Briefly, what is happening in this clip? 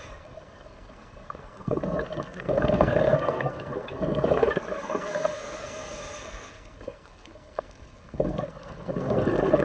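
Scuba breathing heard underwater.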